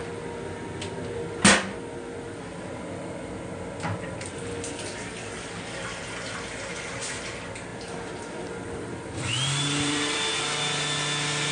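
A sharp click about a second in, then a faucet running into a sink over the steady running noise of the train. Near the end a small electric motor in the train restroom starts up with a whine that rises in pitch, runs steadily for about three seconds, and cuts off.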